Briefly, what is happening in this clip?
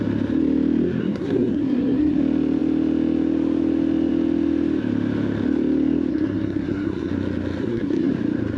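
KTM four-stroke enduro dirt bike's engine running under way at moderate revs.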